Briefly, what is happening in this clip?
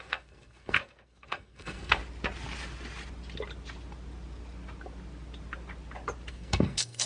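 Raw beef patted dry with paper towel on a steel tray: soft taps and rustles.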